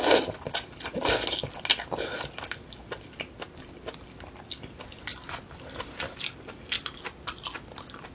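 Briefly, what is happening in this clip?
Close-miked eating: chewing with many small wet clicks, and several slurps of noodles from a bowl of yukgaejang, spicy beef soup.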